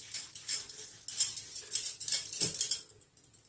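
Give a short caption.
Hands pulling pieces off a ball of whole-wheat dough in a steel bowl and rolling them between the palms: faint, irregular soft pats and small clicks.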